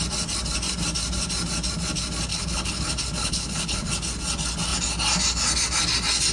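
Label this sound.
knife sharpening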